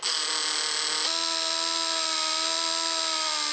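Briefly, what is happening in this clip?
Power drill with a twist bit boring into a block of wood.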